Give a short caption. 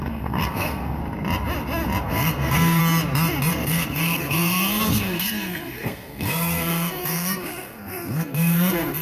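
A radio-controlled car's motor whining up and down in pitch as it repeatedly accelerates and slows, with scattered knocks.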